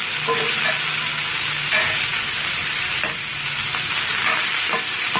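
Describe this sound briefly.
Cabbage, carrot and green pepper stir-frying in a skillet: a steady sizzle as the vegetables cook, with a wooden spoon scraping and knocking against the pan as they are tossed.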